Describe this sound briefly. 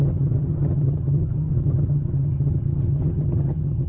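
Steady low rumble picked up by an outdoor wildlife-camera microphone, with no distinct calls or other events in it.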